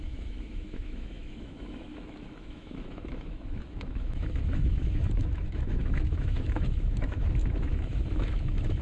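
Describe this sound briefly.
Mountain bike clattering and rattling over rough, rocky trail, with wind buffeting the microphone.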